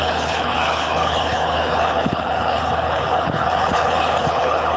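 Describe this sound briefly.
The Mercedes-Benz diesel engine of a PistenBully 600W Polar snow groomer runs steadily as the machine climbs away up the slope. Its deep drone slowly fades.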